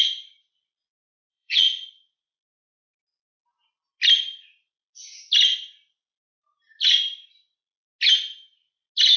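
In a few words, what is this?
budgie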